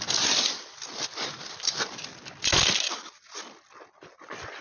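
Nylon tent fabric rustling and crinkling as it is rolled and stuffed into its carry bag, with dry leaf litter crackling underfoot and one sharp crunch nearly three seconds in. The noise dies away near the end.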